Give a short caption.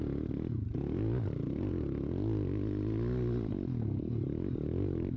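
Pit bike's single-cylinder four-stroke engine running under changing throttle, the revs rising and falling throughout as it climbs over rough ground. There are occasional knocks and rattles.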